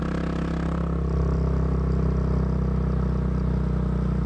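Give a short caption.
Yamaha SR400 single-cylinder four-stroke engine running through a Goods Tapered Corn slip-on muffler, heard on the move with a steady exhaust note.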